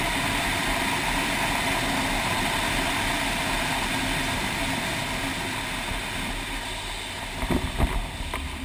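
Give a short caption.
Motorcycle riding at road speed, with wind rushing over the camera's microphone.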